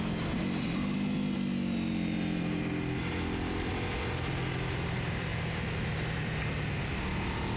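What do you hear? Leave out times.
Sportbike engine on the track at speed, its pitch climbing hard and dropping again several times as it accelerates out of corners and slows for the next, with a steady rush of wind noise over it.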